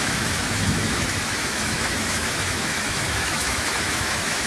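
Steady rain falling during a thunderstorm, with a low rumble of thunder swelling about a second in.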